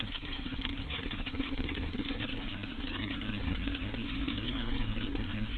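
Single-cylinder engine of a dual-sport motorcycle heard faintly, running steadily at low speed. It picks up slightly in pitch during the first couple of seconds, then holds steady.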